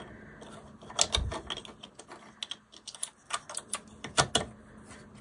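Irregular sharp plastic clicks and snaps as the 3D-printed top plate of a clicky fidget is pressed down and snapped onto its base, with a dull knock about one and a half seconds in.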